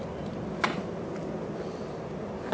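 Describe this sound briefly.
A hand-held blade scrapes along the score line on the back of a quarter-inch glass mirror: a few quick short scrapes.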